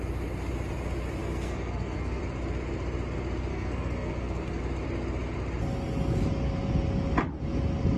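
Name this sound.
engine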